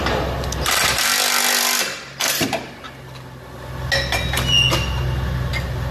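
An impact wrench runs in one loud burst of about a second, followed by a few light metallic clicks and clinks of tools.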